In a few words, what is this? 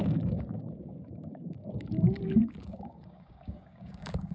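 underwater water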